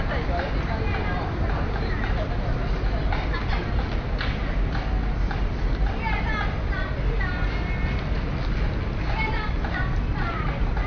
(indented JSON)
{
  "title": "Chiang Kai-Shek Memorial Hall Station, Taipei - MRT entrance",
  "date": "2013-05-24 21:31:00",
  "description": "MRT entrance, Sony PCM D50 + Soundman OKM II",
  "latitude": "25.04",
  "longitude": "121.52",
  "altitude": "9",
  "timezone": "Asia/Taipei"
}